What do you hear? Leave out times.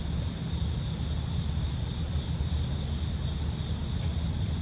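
Steady dawn chorus of crickets and other insects, a continuous high trill, over a low steady rumble.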